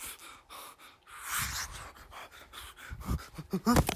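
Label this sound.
person breathing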